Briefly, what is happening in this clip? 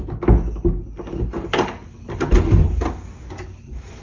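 A wooden interior door being handled and swung open: a string of knocks and thumps.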